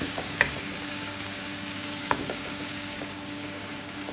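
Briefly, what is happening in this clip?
Sliced onions with spices and a splash of water sizzling in a non-stick frying pan while a wooden spoon stirs them, with scattered light taps and scrapes of the spoon against the pan.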